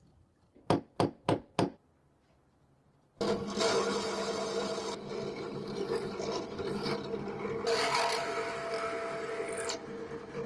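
Four quick sharp taps, then a bench drill press starts and runs steadily, its motor humming while the bit cuts through a thin metal ring plate.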